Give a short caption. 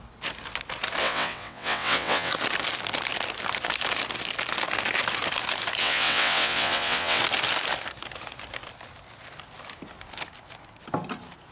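Wrapping paper crinkling and tearing as a birthday present is unwrapped.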